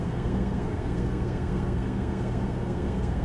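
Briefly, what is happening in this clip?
Steady low hum with faint hiss: background room tone with no distinct events.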